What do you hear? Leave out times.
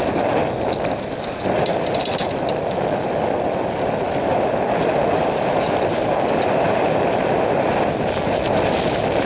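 Downhill mountain bike ridden fast down a dirt trail.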